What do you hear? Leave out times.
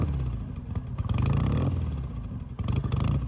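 1955 Ariel Cyclone's 650cc twin-cylinder engine heard at its exhaust silencers.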